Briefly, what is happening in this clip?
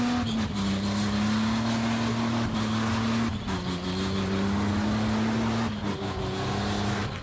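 Toyota Land Cruiser engine pulling hard up a muddy climb, revs rising and falling as the throttle is worked.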